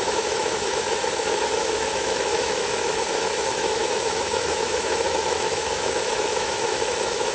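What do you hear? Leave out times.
Water spraying steadily from a hose nozzle onto wet mulch: an even hiss with a steady drone underneath that stays the same throughout.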